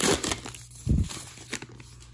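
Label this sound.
card pack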